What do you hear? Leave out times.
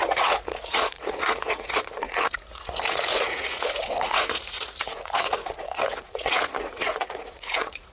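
Close-miked biting and chewing of crispy deep-fried chicken drumsticks: dense, crackling crunches of the breaded coating with each bite and chew.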